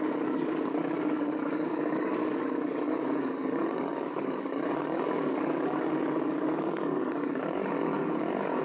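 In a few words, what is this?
motorcycle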